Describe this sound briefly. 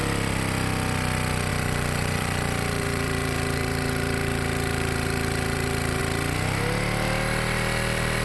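1924 Johnson Model A 2 horsepower outboard motor, a two-cylinder two-stroke, running under way.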